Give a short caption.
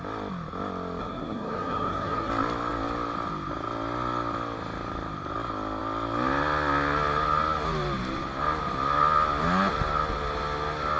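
A 2006 Yamaha 250F dirt bike's four-stroke single-cylinder engine, heard from the rider's helmet while riding a track, revving up and falling back over and over as the rider works the throttle and shifts.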